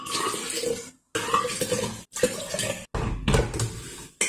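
Water poured from a glass bottle into a glass blender jug over dry oats, splashing, with clinks of glass. The sound breaks off in several short gaps, and there is a low thump about three seconds in.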